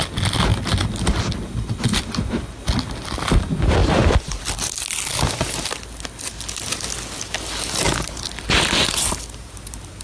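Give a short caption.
DVD packaging being torn open and crinkled by hand.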